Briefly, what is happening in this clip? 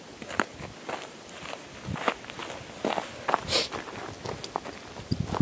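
Hiking footsteps crunching and scuffing on loose stones and gravel on a steep descent, coming unevenly.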